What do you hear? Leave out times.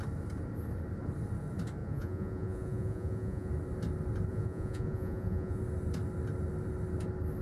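Train running, heard from inside the locomotive cab.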